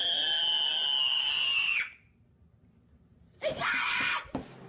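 A child's high-pitched scream of excitement, held for about two seconds before cutting off suddenly. After a short gap a second, shorter and hoarser shout follows.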